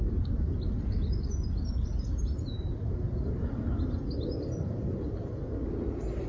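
Low rumble of distant thunder dying away, with small birds chirping briefly in short high calls.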